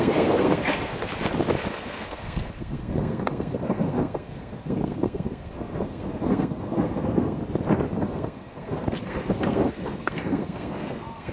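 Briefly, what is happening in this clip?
Wind on a handheld camera's microphone, with irregular footsteps, rustling and knocks from walking through long grass and climbing over a stile at a stone wall.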